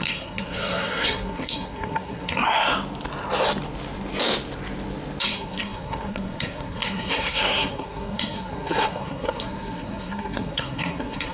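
Close-miked eating sounds from a man chewing and biting food: irregular wet mouth clicks, smacks and short chewing bursts. A low steady hum runs underneath.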